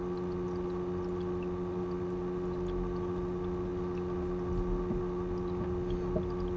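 Small 9 V submersible water pump of a homemade laptop water-cooling loop running with a steady, multi-tone hum; the owner says the pump is noisy because it was damaged earlier by being run while choked off. A few faint clicks sit over it in the second half.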